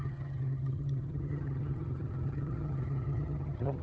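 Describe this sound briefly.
Motorcycle engine running at steady riding speed on a dirt track, easing off briefly a couple of times.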